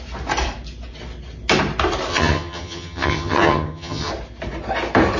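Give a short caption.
Sheet-metal top panel of an LG front-load washing machine being shifted and lifted off the cabinet: a string of sharp knocks and clunks.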